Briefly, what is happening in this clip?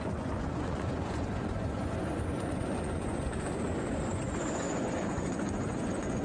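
Class 20 diesel locomotives' English Electric 8SVT engines running, loud and steady.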